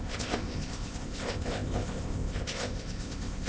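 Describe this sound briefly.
PCB through-hole auto insertion machine running.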